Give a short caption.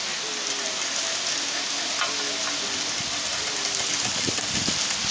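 Outdoor ambience.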